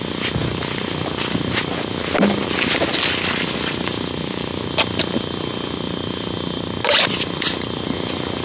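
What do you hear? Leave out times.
Dry beach grass and debris rustling steadily as a crowd of fiddler crabs scurries through it, with scattered sharp clicks and crackles.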